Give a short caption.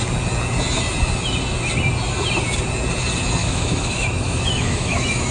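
Small corded rotary grinding tool running at a low speed setting, a steady quiet hum, as it files down a hen's overgrown crossed (scissor) beak.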